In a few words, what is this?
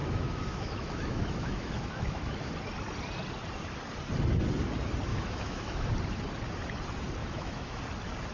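thunderstorm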